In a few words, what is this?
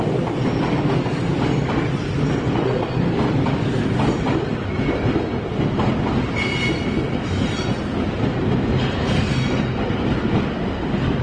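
train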